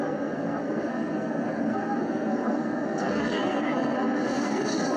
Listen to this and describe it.
Sound effects > Other mechanisms, engines, machines
tram sounds emmanuel 8
23, tram